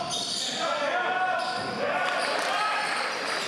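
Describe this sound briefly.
Live basketball game sound in an echoing gym: a ball dribbled on a hardwood court, sneakers squeaking, and players' and spectators' voices.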